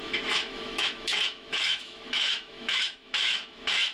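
Weld slag being cleaned off the 7018 cover-pass bead of a steel test plate with a hand tool: quick sharp strokes against the metal, roughly two or three a second, over a faint steady hum.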